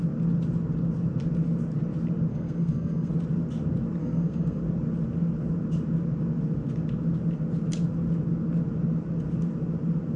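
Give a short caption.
Steady low hum under faint, scattered small clicks of a precision screwdriver and metal screws being worked on a small FPV drone's frame.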